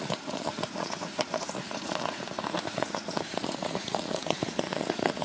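Distilled water boiling hard inside the EKitty boiler, driven at about 780 to 800 watts: a dense, steady crackle of many small pops as steam pours out.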